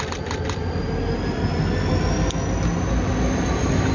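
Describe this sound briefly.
Norfolk Southern diesel locomotives running as a light engine consist, approaching slowly with a heavy engine rumble. Squealing tones rise and fall slowly over it, typical of wheel flanges squealing through curved yard track, and a few sharp clanks come through.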